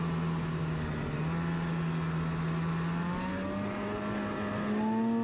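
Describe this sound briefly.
Snowmobile engine running steadily under way, its pitch rising and falling as the throttle is opened and eased off several times.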